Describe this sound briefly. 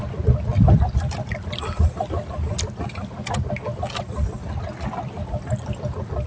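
Wind buffeting the microphone in uneven gusts over water sloshing against the hull of a small boat at sea.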